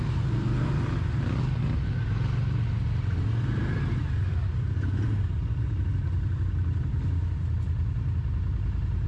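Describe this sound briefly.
ATV engine running steadily, its low drone holding at a fairly even level throughout.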